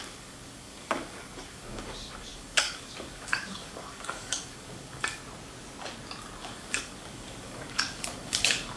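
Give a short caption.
Close-miked eating sounds: irregular crunchy bites, chewing and mouth clicks as fried whole fish is eaten by hand.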